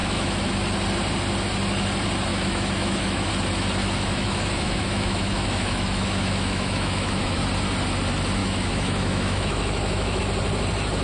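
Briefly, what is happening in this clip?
Mahindra Yuvo Tech+ 575 DI tractor's diesel engine running at a steady speed, with no change in pitch or level.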